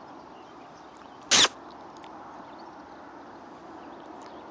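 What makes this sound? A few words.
knock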